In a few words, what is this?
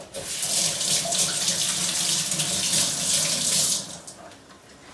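faucet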